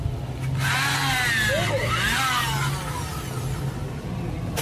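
Corded electric drill boring into a wooden stair step, its motor whine dipping and rising in pitch as the bit bites, for about two seconds. A single sharp knock near the end.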